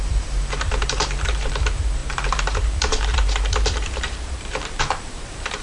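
Typing on a computer keyboard in three short bursts of keystrokes with pauses between, as a terminal command is entered.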